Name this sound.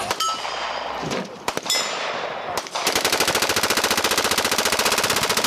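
rifle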